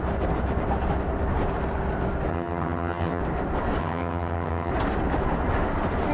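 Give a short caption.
Inside a diesel city bus under way: the engine note rises several times in steps as the bus pulls through its gears, over a low road rumble. Scattered knocks and rattles come from the bus body.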